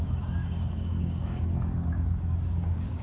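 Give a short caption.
Insects chirring steadily in a continuous high drone, over a low steady rumble.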